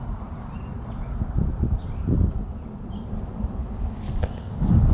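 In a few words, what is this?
bird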